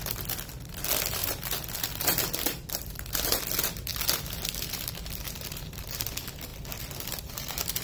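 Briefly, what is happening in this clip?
Clear plastic wrapping and small plastic bags of diamond painting drills crinkling as they are handled and unwrapped, in irregular bursts with a few short pauses.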